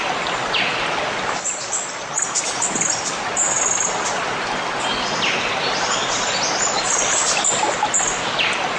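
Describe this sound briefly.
Looped nature ambience: many small birds chirping and twittering over a steady rush of flowing water.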